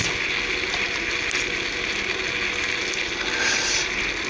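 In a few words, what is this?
room tone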